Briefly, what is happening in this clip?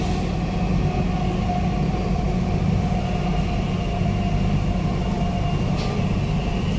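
Dubai Metro train running at speed, heard from inside the carriage: a steady rumble of the wheels on the rails with an even hum.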